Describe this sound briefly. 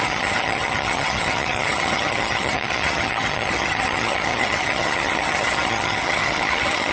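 Sawmill machinery running steadily: an engine note under a steady high whine.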